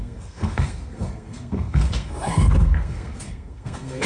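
A few dull knocks and thumps, the loudest about two and a half seconds in.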